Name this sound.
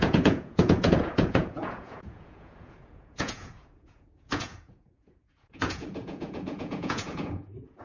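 nail gun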